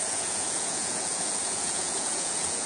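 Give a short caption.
Bigar Waterfall: many thin streams of water falling over a moss-covered rock dome and splashing below, a steady, even rush of falling water.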